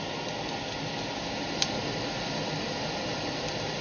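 Breaded rainbow trout fillet pan-frying in a hot skillet: a steady sizzle with one small pop about two seconds in.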